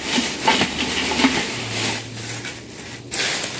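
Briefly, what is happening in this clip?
Parts of a computer keyboard being handled and pried apart by hand: irregular clicks, clinks and clatter of small hard pieces.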